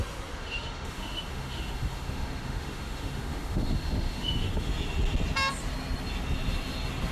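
Highway traffic with heavy truck engines running, a few short high horn beeps, and a brief honk about five and a half seconds in.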